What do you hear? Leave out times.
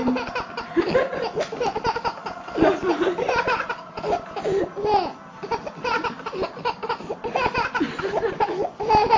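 A baby laughing hard, over and over, in a long run of laughter that starts suddenly and keeps going.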